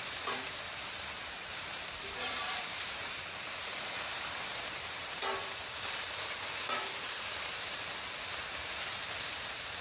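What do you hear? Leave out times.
Diced ribeye sizzling on a very hot steel flat-top griddle, with scattered sharp clinks and scrapes of a metal spatula and scraper turning and gathering the meat on the plate. The griddle is turned up a lot, hot enough that the meat is starting to toast.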